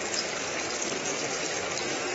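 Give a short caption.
Terracotta jar fountain running, with water trickling steadily down the jar's terracotta surfaces into the basin below.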